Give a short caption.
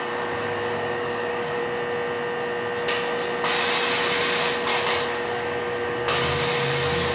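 Two bursts of compressed-air hiss from a pneumatic industrial manipulator's gripper as it works on a steel cylinder.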